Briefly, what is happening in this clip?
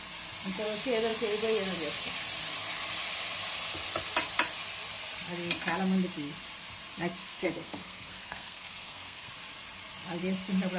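Chicken pieces frying in hot oil in a pressure cooker, with a steady sizzle as they are stirred and turned with a steel slotted spoon.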